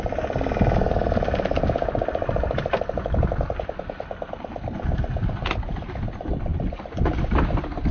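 A boat engine running with a fast, even pulse that fades after about four seconds, over a low rumble, with a few sharp knocks.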